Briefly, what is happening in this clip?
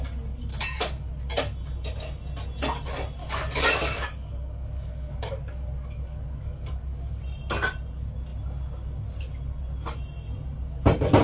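Dishes and utensils clinking and knocking irregularly as food is handled.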